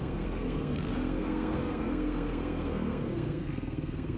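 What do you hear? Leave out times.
Husqvarna 450 single-cylinder four-stroke supermoto engine being ridden hard, its pitch rising and falling with the throttle through the gears.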